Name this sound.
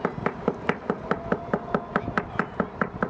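boat knocking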